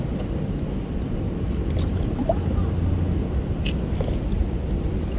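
Low steady rumble of wind and handling on a GoPro's microphone, with a few faint clicks about two and four seconds in.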